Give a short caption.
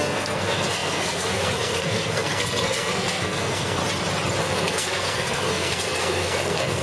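Red Giant mobile shredder running under load as its shafts tear up a crushed car body: a steady, dense machine din with a wavering drone and scattered cracks of breaking metal and glass.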